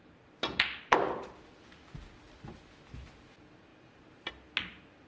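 Snooker balls clicking during a break: three sharp clicks in quick succession about half a second in, the last and loudest with a short ringing tail, then two more clicks close together near the end, as the cue strikes the cue ball and the balls collide.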